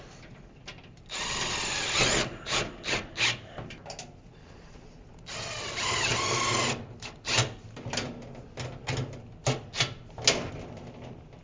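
Cordless drill/driver on a metal stovepipe, run in two pulls of about a second each with a steady motor whine. These are followed by a string of short trigger bursts.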